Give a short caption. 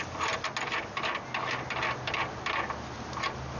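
Hand tools working on the steering parts of a 1957 Chevrolet: a run of irregular metallic clicks and clinks.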